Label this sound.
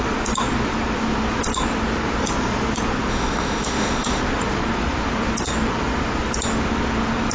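computer mouse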